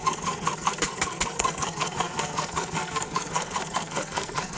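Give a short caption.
12 hp single-cylinder diesel water-pump engine starting.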